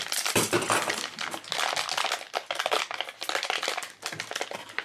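A clear plastic bag being handled and crinkled by hand while a small collectible figure is unpacked: a dense, irregular run of small crackles and clicks.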